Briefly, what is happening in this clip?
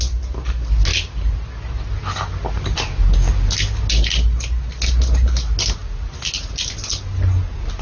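Pomeranian gnawing a duck cartilage chew treat held in its paws: many irregular sharp crunches and clicks of teeth on the hard treat, picked up close by an earphone microphone.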